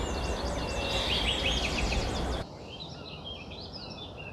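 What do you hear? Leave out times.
Small wild birds chirping and calling over a steady outdoor hiss.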